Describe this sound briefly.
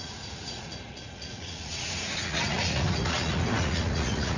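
Freight train of covered grain hopper cars rolling past close by: steady wheel-on-rail rumble with clickety-clack.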